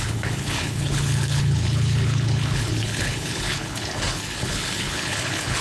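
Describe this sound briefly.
Cabbage and luffa sizzling in a non-stick wok while a silicone spatula stirs and turns them, with repeated scrapes and light knocks of the spatula against the pan.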